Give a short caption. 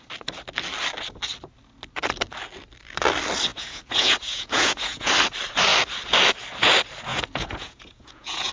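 The blade of a SOG Camping Axe slicing through a sheet of paper to test its sharpness.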